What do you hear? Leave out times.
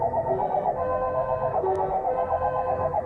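Fire engine's siren sounding without a break in a fast warble while the truck drives on a call, heard from inside the cab with the engine running underneath.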